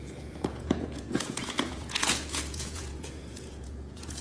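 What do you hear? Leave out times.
Packaging of a Hobbywing Max6 G2 ESC and motor combo crinkling and rustling in irregular bursts as it is unpacked by hand.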